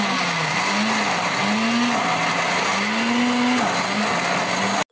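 Panasonic countertop blender running at full speed, puréeing a thick green mint-and-coriander chutney. The motor's pitch dips and recovers several times as the thick mix loads it, and the blender cuts off abruptly near the end.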